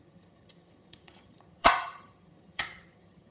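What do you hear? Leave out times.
Fingers pressing and squishing clear, water-like slime made from hand soap and salt, giving wet clicks and pops. A few small clicks come first.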